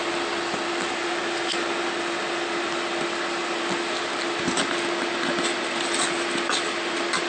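Steady low electrical hum in a small room, with soft rustling and a few sharp clicks: one about one and a half seconds in, then several close together in the last few seconds.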